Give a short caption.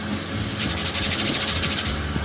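Hand nail file being worked briskly back and forth against plastic nail tips, a dense run of quick scratchy strokes broken by a few short pauses.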